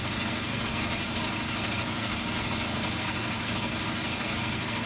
This is the biggest dump of Belgium. We are here in the factory producing electricity with the gas. This is the sound of a turbine.
Court-St.-Étienne, Belgium, 2 October 2016